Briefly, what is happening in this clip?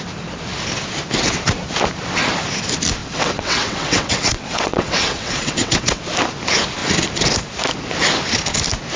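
Knife blade shaving thin curls down a dry wooden stick to make a feather stick: a long series of short, sharp scraping strokes at irregular spacing.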